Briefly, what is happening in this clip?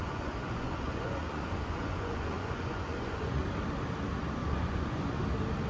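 Steady low rumble of a vehicle in motion, heard from inside it, with a faint steady hum.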